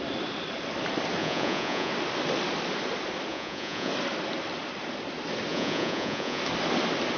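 Sea surf washing onto a beach, a steady rushing that swells and eases every few seconds.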